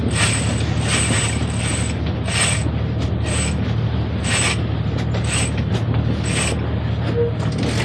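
Sailboat winch being cranked by hand, its ratchet clicking in strokes about once a second, over a steady low hum.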